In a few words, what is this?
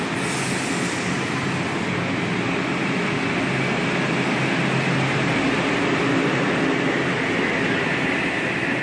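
electric train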